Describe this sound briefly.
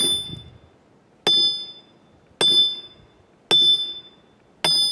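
A maul striking an improvised steel wedge.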